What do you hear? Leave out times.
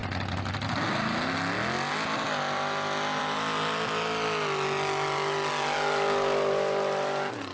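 Lifted mud truck's engine running at full throttle while it drags a tractor tire through dirt.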